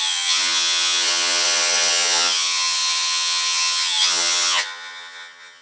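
Makita cordless drill spinning a homemade ABS-pipe spray paint can shaker, with the can's mixing ball rattling inside. The motor whine rises as it spins up, holds steady with a slight drop in pitch about halfway, then winds down and stops near the end.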